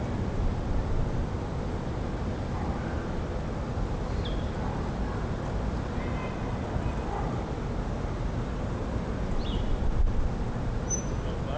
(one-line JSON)
{"title": "Corner of Vesta and Robinwood - Posh residential street in lockdown", "date": "2020-04-08 18:00:00", "description": "Recorded (with a Zoom H5) at an intersection in the expensive Toronto neighbourhood of Forest Hill.", "latitude": "43.70", "longitude": "-79.42", "altitude": "165", "timezone": "America/Toronto"}